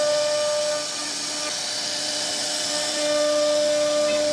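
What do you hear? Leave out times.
CNC router spindle running at high speed with a router bit cutting a carved relief into a wooden panel: a steady high whine and hiss.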